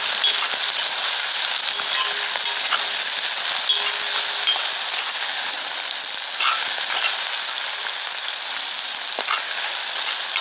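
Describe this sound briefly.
Chopped carrots and onion frying in hot oil in a pot over a small wood-burning camp stove, stirred with a spoon.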